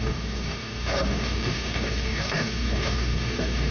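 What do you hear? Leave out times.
Food sizzling as it fries in a pan, a steady hiss.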